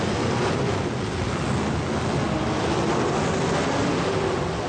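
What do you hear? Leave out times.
Demolition derby cars' engines running and revving together, a dense rumble that swells and eases, echoing in an indoor arena amid crowd noise.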